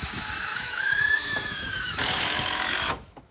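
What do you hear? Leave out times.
A power tool running under load, its whine rising and falling in pitch.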